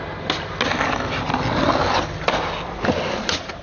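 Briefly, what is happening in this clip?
Skateboard rolling on concrete: the steady rumble of the wheels, broken by several sharp clacks of the tail popping and the board landing during flip tricks.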